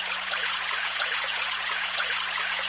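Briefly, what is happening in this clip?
Fisher-Price Ocean Wonders Aquarium Soother playing its steady rushing-water sound, with a low steady hum underneath.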